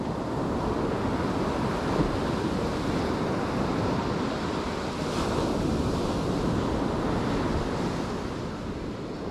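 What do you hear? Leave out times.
Ocean surf breaking and washing up a sandy beach, swelling and easing wave by wave, with wind rumbling on the microphone.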